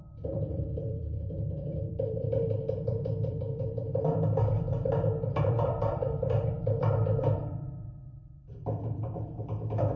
Playing the ice factory window grill, U Ledáren, Praha, Czechia - Sounding a metal window grill on the old ice factory
This beautiful old building is a former ice factory, part of the brewing industry that once dominated the Braník area of Prague. Small automobile companies have taken over some of the space, but mostly it is empty and abandonned. The brick work, although crumbling is still lovely and some of the sign and names can still be seen. The building itself makes no sound. The windows accesible from the ground have been bricked-up and are covered with welded metal grills, which can be quite tuneful when hit with ones hands. This track is short playing session recorded with contact mics, so nome of the background sound - constant heavy traffic - is audible.
9 April 2022, 16:13